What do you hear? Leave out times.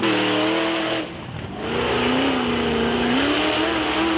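Off-road rock bouncer buggy engine.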